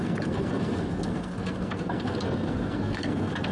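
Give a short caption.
Škoda Felicia heard from inside the cabin, its engine running hard under load while dirt and stones patter and clatter against the underbody on a rough track.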